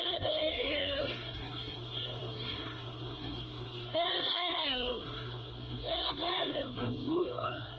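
A girl singing wordless "do-do-do" notes in a few short phrases, the last note swooping down and back up, over a steady low hum.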